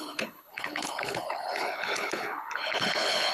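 Irregular clicking taps of someone typing on a phone, several a second, over a faint background murmur.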